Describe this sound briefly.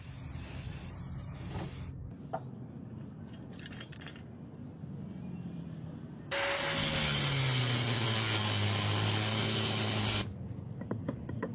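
Angle grinder with a cut-off disc cutting notches into steel, its pitch wavering and dropping as the disc bites.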